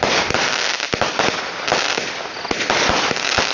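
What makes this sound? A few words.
fireworks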